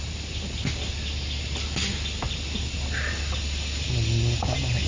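A handful of sharp knocks and clicks, the loudest about two seconds in, over a steady high insect drone.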